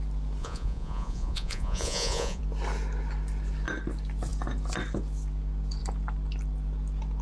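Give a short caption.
Close-miked eating sounds from beef bone marrow being picked out and eaten.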